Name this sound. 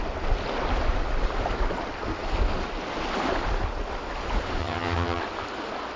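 waves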